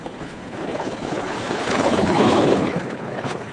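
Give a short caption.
Mercedes-Benz GLS SUV driving by on a snow-covered road: several swells of tyre and engine noise as it passes.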